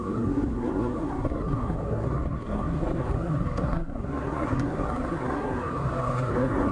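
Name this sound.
car engine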